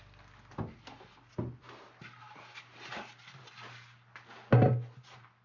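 A large wooden vase blank being handled and brought to a wood lathe: irregular knocks, clunks and shuffling, with one heavy thump about four and a half seconds in, over a low steady hum.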